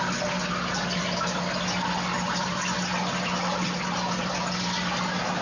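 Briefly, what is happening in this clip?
Aquarium filter running: a steady low hum with faint trickling, dripping water.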